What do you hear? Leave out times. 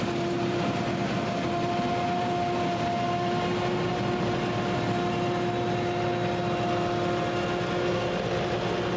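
Claas Jaguar 970 forage harvester with V8 engine running under full load while chopping sorghum, a steady loud drone with a constant whining tone, mixed with a Deutz-Fahr tractor running alongside pulling the forage trailer.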